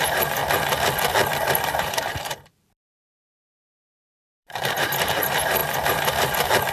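Hand-cranked pencil sharpener being cranked: a dense, rapid mechanical grinding lasting about three seconds, then silence, then a second burst of grinding starting a little past halfway.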